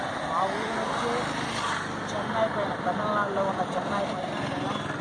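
Road traffic passing on a highway: a steady run of car and truck noise under a man talking.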